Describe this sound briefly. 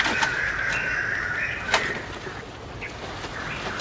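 A few sharp knocks and some rustling as bamboo poles are handled and fitted in a palm-thatched roof frame.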